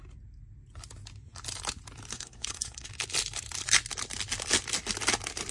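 A Bowman's Best baseball card pack being torn open, its wrapper crinkling and crackling from about half a second in.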